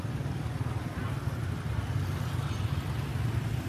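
Steady low hum of motorbike engines in street traffic, heard while riding along among other scooters, with road noise.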